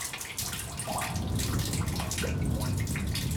Poznan, Campus UAM Morasko - ringing drain
a lazy trickle dribbling from a water hose into a drain, making a nice metallic sounds in the reservoir.